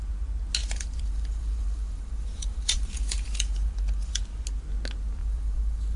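Utility knife blade cutting and scraping into a small round item: a string of small, sharp clicks and scratches with short pauses between them, the sharpest about two and a half seconds in.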